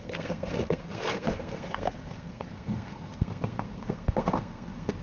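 Rustling and light clicks of a USB cable being handled, irregular throughout, with a louder bit of rustling about four seconds in.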